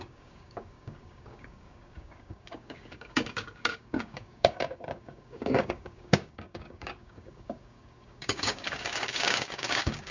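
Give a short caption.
A knife slicing peeled bananas on a wooden cutting board.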